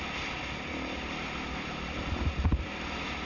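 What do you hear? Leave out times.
2013 KTM 500 EXC four-stroke single-cylinder dirt bike engine running under load on a dirt trail, with wind buffeting the microphone.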